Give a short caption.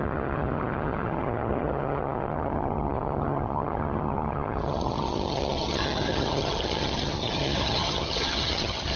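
Ocean surf: a steady rush of breaking waves and moving water.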